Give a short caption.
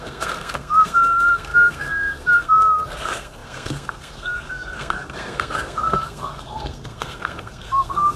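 A person whistling a slow tune, one clear note at a time stepping up and down, with short pauses between phrases. Faint clicks of cord being handled.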